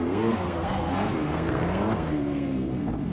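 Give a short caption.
Yamaha YZ250F four-stroke single-cylinder dirt bike engine, heard from on the bike as it is ridden hard. The revs keep climbing and dropping with throttle and gear changes.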